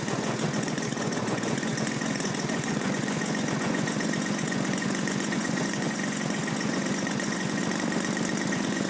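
Engine of a 40%-scale Yak-54 model aircraft, with its propeller, idling steadily on the ground during an engine test before its first flight.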